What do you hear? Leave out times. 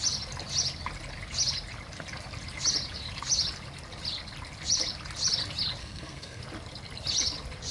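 Border Collie Husky cross chewing a Dentastix dental chew.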